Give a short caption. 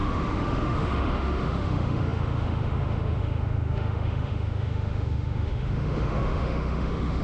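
Motorcycle riding steadily along a road: a constant low engine hum under wind and road noise.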